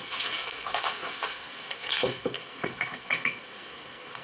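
A soap-mould divider being worked loose from hard, brittle salt soap with a small hand tool: a knock about two seconds in, then a few sharp clicks.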